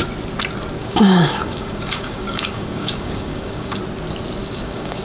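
A person chewing food with soft mouth clicks and smacks while eating by hand. There is a short breathy burst at the start and a brief hum of the voice, falling in pitch, about half a second in.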